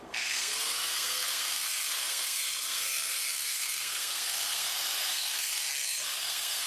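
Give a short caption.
A handheld electric grinder deburring the freshly cut end of a PTO shaft tube clamped in a vise: a steady whine over a loud grinding hiss.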